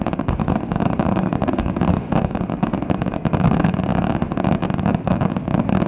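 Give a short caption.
Fireworks display in a dense barrage: many aerial shells bursting and crackling in quick succession, so close together that the bangs run into one unbroken roll of noise.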